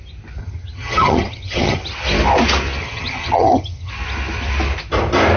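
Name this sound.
chicken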